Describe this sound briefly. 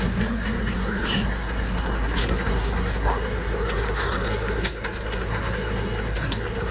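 Komatsu D20P bulldozer's diesel engine running steadily.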